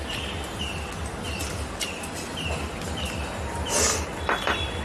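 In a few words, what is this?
bird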